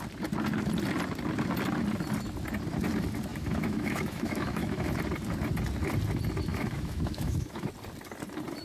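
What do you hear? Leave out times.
Wind rumbling on a phone microphone, with footsteps on a path.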